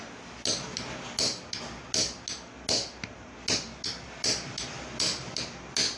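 Hammer blows on a hollow steel punch driving it through motorcycle tire rubber to cut out a ring-shaped packing: about eight steady strikes, roughly three every two seconds, each followed by a lighter tap.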